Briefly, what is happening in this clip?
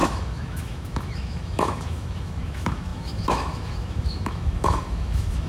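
Tennis rally.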